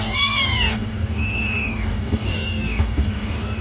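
Young kitten mews: about five high, arching meows, roughly one a second, the second one the loudest.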